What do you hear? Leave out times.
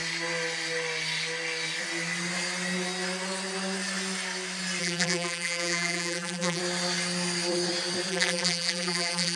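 Electric orbital sander running steadily, its motor humming under the hiss of the pad sanding back the old paint on a Toyota Coaster bus's roof.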